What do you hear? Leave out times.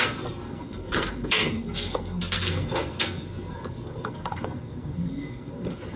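Irregular sharp metallic clicks and knocks from hand work on an aluminium screen-door frame and its latch hardware.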